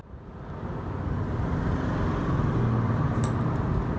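A steady low background rumble fades in over the first second. A single faint metallic snip of hair-cutting scissors comes about three and a half seconds in.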